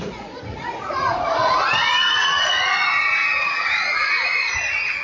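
A crowd of children shouting and cheering, many high voices overlapping. The noise swells about one and a half seconds in and eases off near the end.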